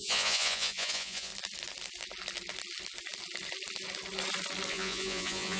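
Fresh green leaves dropped into hot oil in a clay pot and frying. The sizzle flares up loudly about a third of a second in, then settles into a steady sizzle with small crackling pops.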